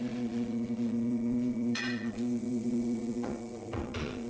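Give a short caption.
Century-old flywheel platen printing press running.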